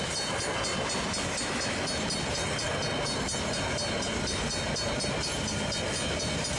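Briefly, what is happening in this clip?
Freight train wagons rolling through a level crossing, wheels clattering on the rails.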